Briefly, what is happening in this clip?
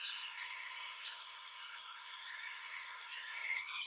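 Birds chirping and calling, a mix of short chirps and whistled notes, with nothing low in the sound.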